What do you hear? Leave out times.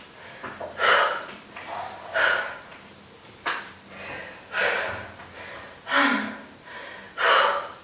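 A woman breathing hard.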